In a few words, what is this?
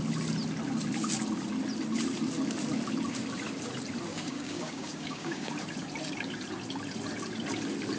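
water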